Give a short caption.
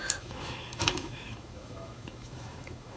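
Hard plastic Mini Brands capsule ball handled with the fingers: a handful of sharp, irregular clicks and taps as fingernails work at the shell to pry it open.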